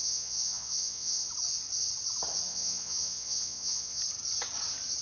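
Chorus of forest insects: a steady, high-pitched shrill that pulses about twice a second.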